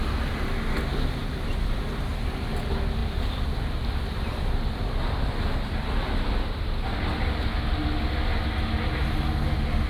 Ice Factory
Binaural recordings
Sony PCM D100+ Soundman OKM II